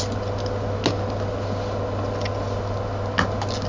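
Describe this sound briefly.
Irregular light taps and clicks of craft supplies being handled and set down on a work table, over a steady low hum.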